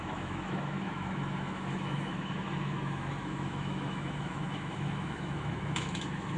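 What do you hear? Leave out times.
JCB backhoe loader's diesel engine running steadily as it digs.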